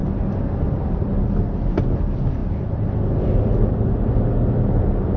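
Steady low rumble of a Volvo V90 Cross Country's tyres and engine heard from inside the cabin while driving, with a light click about one and a half seconds in.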